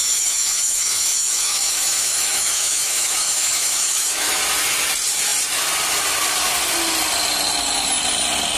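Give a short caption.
Electric angle grinder grinding steel channel, a loud high whine with the rasp of the disc on the metal.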